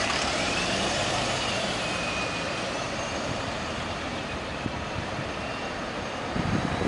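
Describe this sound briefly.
Diesel buses idling and pulling away in city traffic.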